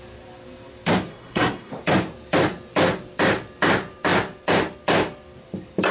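Hammer tapping a steel punch to drive the lever pivot pin out of a 1957 GMC heater control's pot-metal housing: one strike at the start, then a run of ten steady metallic blows about two a second, then two lighter taps near the end.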